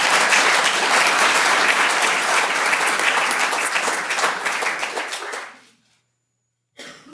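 Audience applauding, a dense patter of many hands clapping that tapers off and stops about five and a half seconds in. A brief, quieter sound follows near the end.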